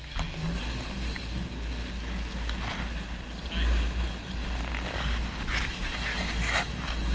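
Boat engine running, with wind rumbling on the microphone, and water splashing and churning at the stern near the end.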